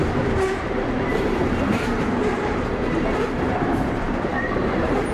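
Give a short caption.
Freight cars of a heavy train just getting underway rolling past: steel wheels clicking over the rail joints, with short scattered wheel squeals and an occasional sharp clank.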